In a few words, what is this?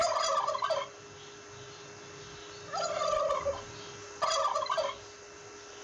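turkey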